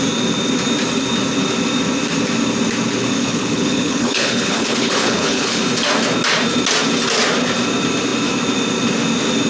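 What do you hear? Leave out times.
Dough moulding machine for baguettes running with a steady mechanical hum, its rollers sheeting and rolling dough pieces into baguettes.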